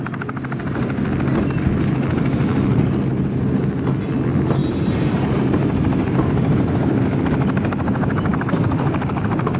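Diesel-electric freight locomotive engine running with a steady low throb and a fast, even pulsing beat, with a faint high wavering whine above it.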